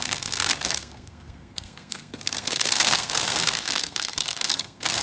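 Clear plastic bag crinkling as hands handle it, in uneven bursts with a short lull about a second in.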